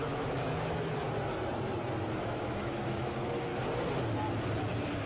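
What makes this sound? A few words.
race cars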